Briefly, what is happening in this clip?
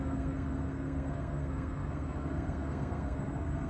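Boat engine running steadily at an even speed, a constant low drone.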